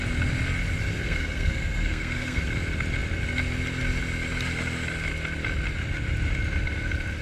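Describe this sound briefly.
Quad bike (ATV) engine running while riding over snowy ground.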